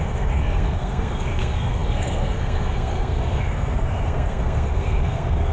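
Small birds calling in short, high chirps, with a quick trill about two seconds in, heard through a trail camera's microphone over a steady low rumble.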